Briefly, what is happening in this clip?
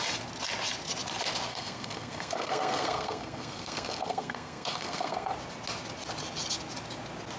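Small brown paper bag crinkling and rustling as it is handled and tipped, with blueberries dropping into a small plastic bowl in a miniature steel sink.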